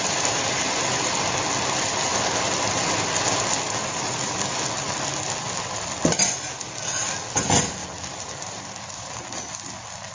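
Semolina batter sizzling on a hot, oiled non-stick tawa as it is ladled on and spread, the sizzle fading from about five seconds in. Two short knocks come near the middle.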